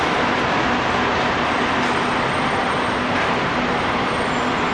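Steady city street and traffic noise at a Hong Kong tram stop, with a faint low hum that keeps cutting in and out.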